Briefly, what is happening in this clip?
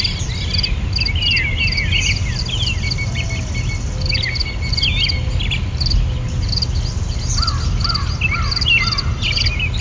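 Nature ambience: crickets chirping in a steady fast pulse, with birds giving many short, sweeping chirps over it and a low rumble underneath.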